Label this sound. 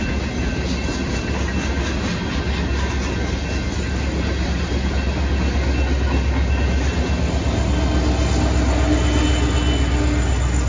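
freight train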